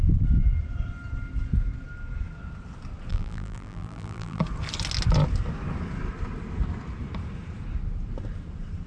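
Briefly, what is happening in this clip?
Low rumbling handling and wind noise on the camera microphone, coming in uneven bursts.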